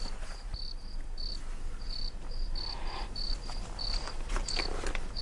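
Crickets chirping: short high chirps repeating two or three times a second over a quiet night background.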